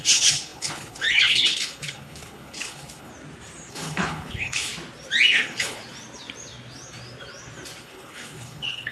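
Birds chirping in short bursts several times, with a few faint clicks in between.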